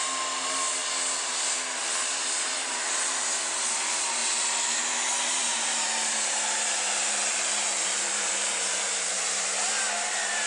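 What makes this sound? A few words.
tractor engine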